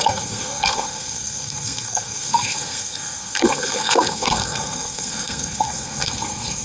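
A hand splashing and sloshing in shallow pond water among lotus stems while groping for a hooked fish. There are a few short splashes; the three loudest come between about three and a half and four and a half seconds in.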